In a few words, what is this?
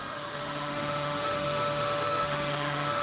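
leaf blower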